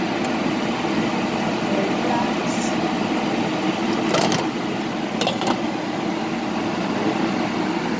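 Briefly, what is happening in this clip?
Steady rushing noise like a running fan or kitchen appliance.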